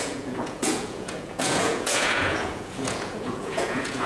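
Wooden chess pieces knocked down on the board and the chess clock pressed in quick blitz play: four sharp knocks in the first two seconds, the last two the loudest.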